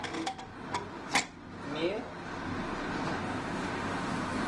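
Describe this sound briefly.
Aluminium pressure cooker lid being fitted inside the rim and locked shut: a few light metal clicks.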